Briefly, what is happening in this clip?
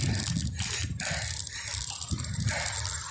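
Bicycle clicking and creaking (a "lagitik") as it is pedalled hard up a steep climb, in irregular sharp clicks over a low wind and road rumble.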